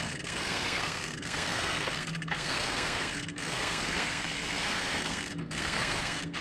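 Manual chain hoist lifting an engine block: the hand chain rattling and the ratchet pawl clicking in a continuous clatter that dips briefly about once a second.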